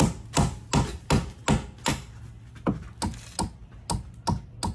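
Even, repeated blows on wood, about three a second, from building a small wooden house by hand; the blows soften and hit harder by turns.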